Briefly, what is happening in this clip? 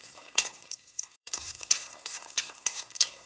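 Cashews and raisins frying in hot ghee in a steel pan, with a spoon stirring and scraping in quick repeated clicks over the sizzle.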